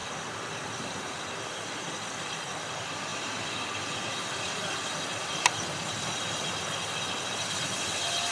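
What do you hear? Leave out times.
Steam cog locomotive approaching.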